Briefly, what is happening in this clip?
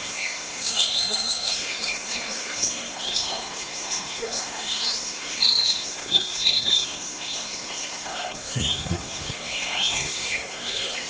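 Several birds chirping and calling in short, high repeated notes and trills, over a thin steady high-pitched tone.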